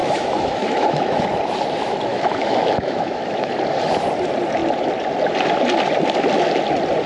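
Steady rush of fast-flowing river water close to the microphone.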